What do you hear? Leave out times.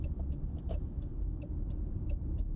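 Steady low rumble of a car driving, heard from inside the cabin, with scattered light clicks over it.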